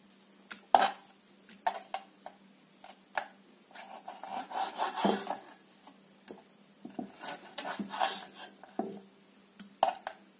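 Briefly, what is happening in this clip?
Knife cutting raw chicken breast fillets on a wooden cutting board: irregular sharp taps of the blade against the board, with soft, wet sounds of the raw meat being handled and sliced between them.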